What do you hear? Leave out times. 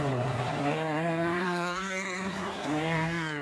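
Autocross race cars' engines revving hard on a dirt track, the pitch rising and falling with throttle and gear changes as the cars pass.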